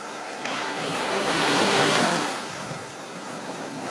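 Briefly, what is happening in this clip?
Ocean surf washing onto a beach.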